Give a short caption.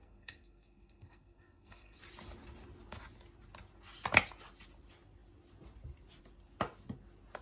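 Apple AirPods Pro retail packaging being handled on a wooden table: cardboard box, paper inserts and the plastic charging case rustle, slide and click.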